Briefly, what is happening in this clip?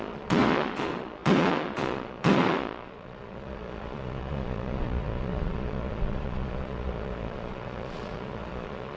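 A hand metalworking tool striking the sheet-steel lower quarter panel of a 1973 Plymouth Duster with sharp ringing blows: three strikes, a short pause.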